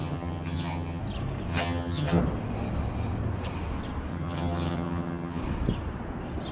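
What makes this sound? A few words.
footsteps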